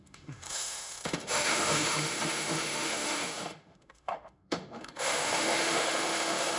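Electric ratchet running in two spells, about three seconds and then about two seconds, with a short blip between, driving in the bolts that hold a plastic belt cover on.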